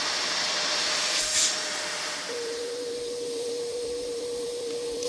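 Small vacuum cleaner running with a steady rushing hiss and a thin whine, its hose pulling air through a solder-stencil box. About halfway a stronger, lower whine joins in. Near the end it is switched off, the whine falling in pitch as the motor winds down.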